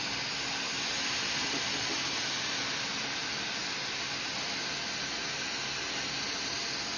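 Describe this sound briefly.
Pressure washer blasting a high-pressure water jet onto the tiled floor of an empty swimming pool: a steady, even hiss.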